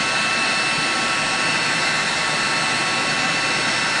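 Electric heat gun running steadily, its fan blowing a hot-air stream with an even whoosh and a faint steady whine, as it shrinks heat-shrink tubing over a crimped cable contact.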